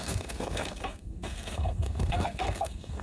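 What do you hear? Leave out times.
Rustling and crinkling with scattered light clicks as gear is handled.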